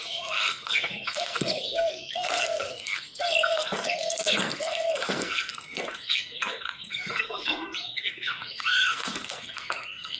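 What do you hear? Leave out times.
A flock of house crows calling.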